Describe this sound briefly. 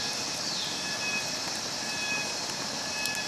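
Forest insects droning in several steady high tones.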